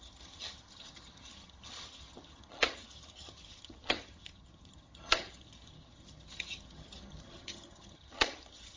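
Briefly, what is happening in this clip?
Knife slicing strawberries on a plastic cutting board.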